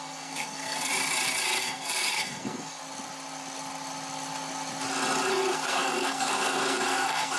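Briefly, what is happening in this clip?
Wood lathe running with a steady hum while a hand-held turning tool hollows the inside of a spinning wooden vessel. The cutting makes a rough scraping, shaving sound that comes in passes.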